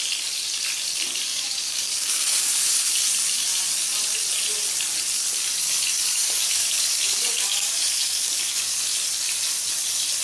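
Climbing perch frying in hot oil: a steady sizzle that grows louder about one and a half seconds in, with one sharp knock near the end.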